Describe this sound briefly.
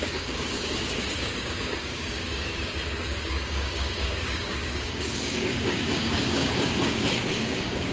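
Freight cars of a Norfolk Southern manifest train (tank cars, hoppers, a lumber-loaded centerbeam flatcar and gondolas) rolling past close by: a steady rumble of steel wheels on the rails.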